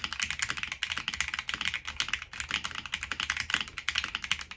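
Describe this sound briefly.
Fast, continuous typing on a Monokei/TGR Tomo 75% mechanical keyboard with lightly lubed Akko Sakura linear switches, a polycarbonate plate in a hybrid o-ring and top mount, Cherry stabilisers and GMK keycaps.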